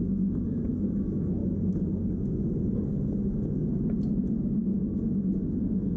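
Steady low drone of an enclosed lifeboat's diesel engine idling, heard from inside the boat, with a few faint clicks and knocks.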